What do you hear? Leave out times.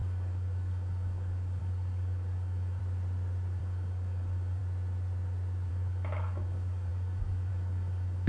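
A steady low hum.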